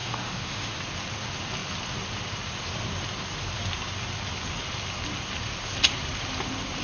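Stir-fry sizzling in a stainless-steel wok, a steady hiss, with one sharp click about five and a half seconds in.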